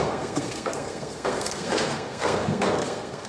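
Chalk writing on a blackboard: a series of short taps and scratchy strokes, irregularly spaced, as a formula is written out.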